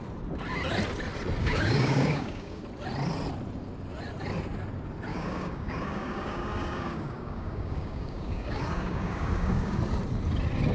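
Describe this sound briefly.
Traxxas X-Maxx 8S electric RC monster truck driving on sand, its brushless motor whining up and down in pitch with the throttle, amid heavy wind on the microphone.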